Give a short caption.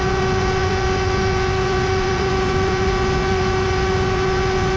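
Steady hum at one unchanging pitch with a stack of overtones above it and a faint hiss underneath.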